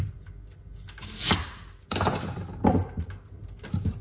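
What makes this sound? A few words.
knife chopping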